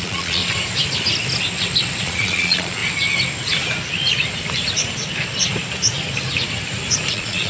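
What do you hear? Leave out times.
Open-field ambience: many short bird chirps and calls scattered throughout, over a steady high insect drone and a low rumble.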